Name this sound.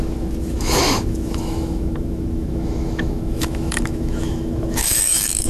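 fishing reel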